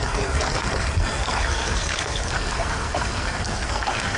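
Water lapping and trickling against a coracle as it is paddled across a river, with small splashes and a single dull knock about a second in.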